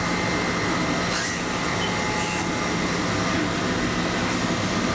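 Haas VF-3 CNC vertical machining center drilling an aluminum part under flood coolant: a steady machine noise with a low hum and a high whine, and short hisses about a second and a half and two and a half seconds in.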